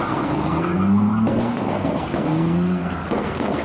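A car engine revving in several rising pulls while its tyres squeal and skid, as when a car spins doughnuts.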